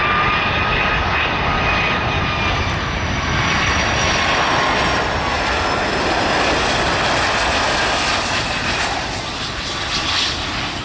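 Boeing 757 airliner's jet engines on final approach, touchdown and rollout. A loud steady rush with a thin fan whine that falls slightly in pitch, then a brief louder surge near the end as the plane rolls along the runway.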